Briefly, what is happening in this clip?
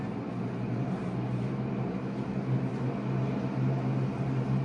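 Saab 340B's twin General Electric CT7 turboprop engines running with propellers turning, a steady drone with a low propeller hum that slowly grows louder.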